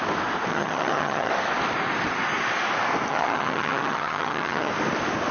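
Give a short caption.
Road traffic.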